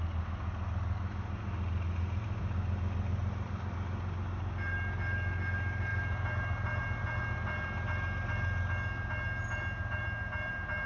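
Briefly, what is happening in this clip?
Diesel freight locomotives, a GE ES44AH leading an EMD SD70M, rumbling at low speed as they draw closer, getting gradually louder.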